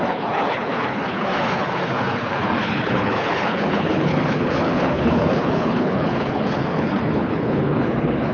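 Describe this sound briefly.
Boeing 737-500's CFM56 jet engines running during pushback: a steady, loud roar with a thin high whine above it.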